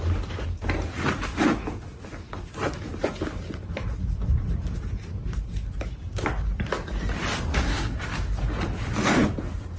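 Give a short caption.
Shoes and their packaging being handled by hand: irregular rustling and rubbing with small clicks and a few sharper knocks.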